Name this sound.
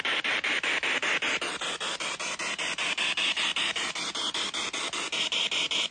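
static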